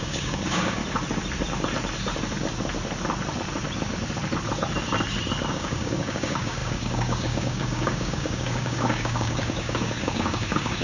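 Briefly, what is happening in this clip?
Tocino (sweet cured pork) simmering in its marinade liquid in an aluminium wok, giving steady bubbling with many small pops and crackles. The liquid is still boiling down before the meat begins to fry in its own fat.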